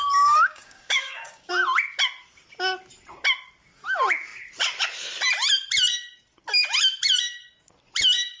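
Alexandrine parakeets calling: a rapid series of short, high, harsh squawks with sliding pitch, with one longer arching call near the start.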